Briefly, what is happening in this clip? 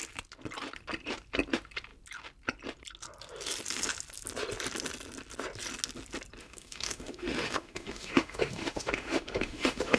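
Close-miked crunching and chewing of fried chicken: crisp coated batter cracking in quick crackles between bites, with wet chewing in between.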